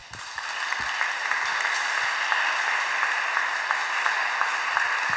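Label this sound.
applause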